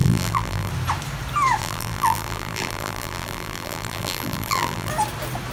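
Young toy poodle puppies whimpering: a string of short, high squeaks that fall in pitch, about ten over several seconds, with faint clicks in between.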